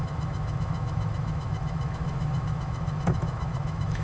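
Steady low electrical hum from the recording setup, with a single sharp click about three seconds in: a computer mouse click advancing the slide.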